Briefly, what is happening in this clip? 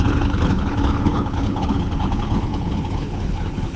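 A vehicle engine idling with a steady low rumble.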